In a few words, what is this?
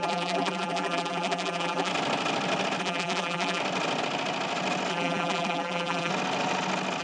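serger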